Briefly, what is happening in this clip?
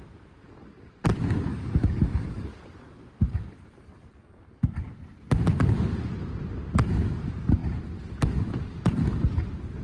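Fireworks display: firework shells bursting as sharp bangs, each trailing a low rumbling echo.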